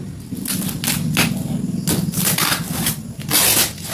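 Packing tape on a cardboard box being slit with a knife and ripped loose: a string of short, scratchy rips and scrapes, about half a dozen, the loudest a little before the end.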